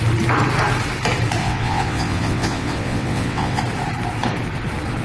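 Wooden chopsticks stirring a thin tomato sauce in a nonstick frying pan, clicking and scraping against the pan now and then over a steady sizzle of the sauce cooking.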